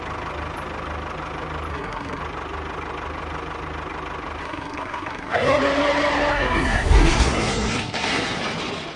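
Engine sound of a model tractor running steadily with a low, even hum. About five and a half seconds in it turns louder, with a wavering pitched tone over a heavy rumble as the tractor tips into a pit.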